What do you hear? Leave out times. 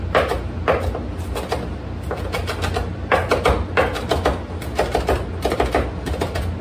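Chef's knife chopping fresh herbs on a plastic cutting board.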